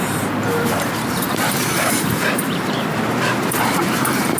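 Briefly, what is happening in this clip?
A chihuahua and two larger dogs playing rough on grass, quiet overall: irregular scuffles and thuds.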